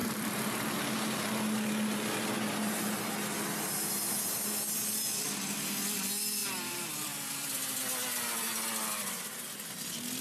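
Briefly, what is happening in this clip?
KTM 65 youth dirt bike's two-stroke engine running, the revs rising and falling repeatedly as it is ridden.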